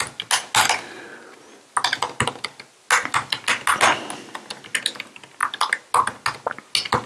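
Typing on a computer keyboard: irregular key clicks in quick runs, with a short pause about half a second in.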